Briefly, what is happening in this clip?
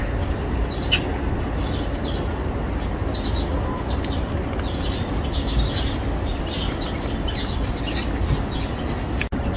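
Small birds chirping in short scattered calls over a steady low outdoor rumble.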